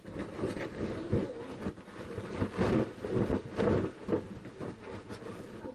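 Bedding rustling and swishing as a duvet and covers are pulled and straightened on a bed. The two loudest swishes come about two and a half and three and a half seconds in.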